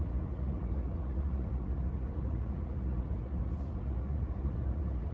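Steady low background rumble, with a faint tick a little under four seconds in.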